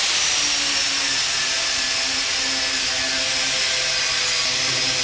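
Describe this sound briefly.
Bosch GWS 800 4-inch, 800-watt angle grinder running with a flap disc and grinding a metal bar: a steady high motor whine over a hiss of abrasive on metal.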